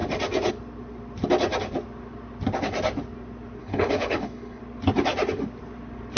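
Knife slicing a rolled tortilla wrap of banana and peanut butter into pieces: about five short scraping strokes, one a little over a second apart, then a sharper, louder stroke near the end.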